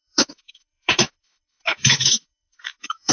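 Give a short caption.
A serving spoon scraping and knocking against a small stainless-steel saucepan of sauce as it is stirred and spooned: a string of short, separate clicks and scrapes.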